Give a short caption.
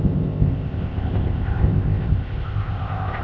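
Snowplow pickup truck driving over a snow-covered road: its engine runs steadily under a low rumble, with wind buffeting the hood-mounted microphone.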